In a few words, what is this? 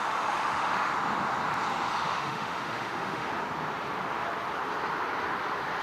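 jet airliner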